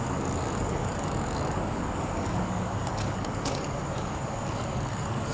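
Steady outdoor background rumble, with a thin, steady high-pitched whine above it and a few faint clicks.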